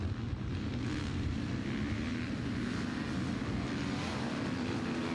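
Several motocross bikes racing on a dirt track, their engines running hard, the note rising and falling as the riders open and close the throttle.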